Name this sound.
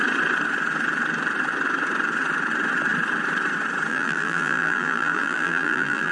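engine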